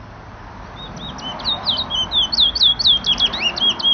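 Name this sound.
bird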